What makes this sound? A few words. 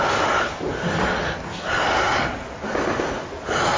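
breathing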